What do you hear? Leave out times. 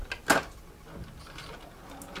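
Plastic toy fire engine's spring motor whirring and ratcheting as it is pushed along, with scattered sharp clicks and knocks of plastic.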